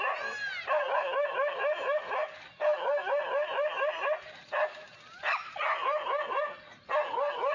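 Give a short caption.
A pack of dogs barking and yelping frantically and without pause, many short high yaps overlapping one another.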